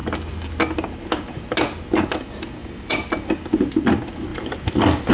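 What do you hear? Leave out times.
Irregular metal clicks and clinks as a cast cover is set by hand onto a gasket on a transmission's extension housing and shifted into place.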